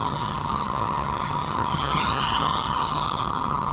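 Steady outdoor background noise, with a faint higher sound that arches up and down about halfway through.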